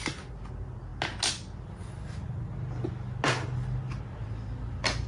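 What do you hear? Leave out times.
Plastic makruk (Thai chess) pieces clicking against the board and each other as they are picked up and set down during a move and a capture: about six short, sharp clacks.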